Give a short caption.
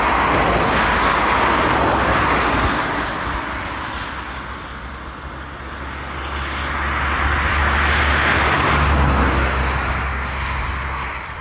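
Road traffic.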